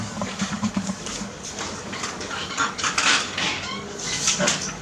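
Light clinking and clattering of small hard objects, many short sharp clicks in a row.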